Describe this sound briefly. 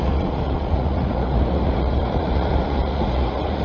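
Sea swell washing and breaking against the rock ledge, an even surging wash of water, with wind rumbling on the microphone.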